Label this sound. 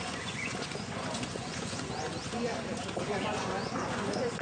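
voices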